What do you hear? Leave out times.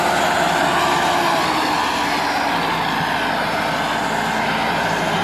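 Massey Ferguson 375 tractor's four-cylinder diesel engine running steadily under load as it pulls a loaded soil trolley through sand.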